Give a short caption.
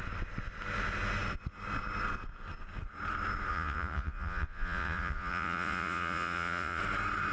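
Helicopter running, heard from inside the cabin.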